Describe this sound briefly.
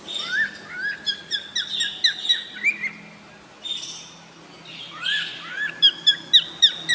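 Cockatiels calling in a cage.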